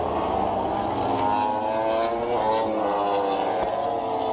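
Grand Prix racing motorcycles running at high revs on the circuit, several engine notes overlapping, with the pitch rising sharply twice as bikes accelerate, about two and a half and four seconds in.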